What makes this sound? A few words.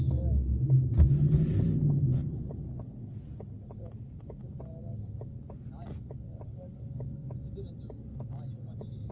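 car engine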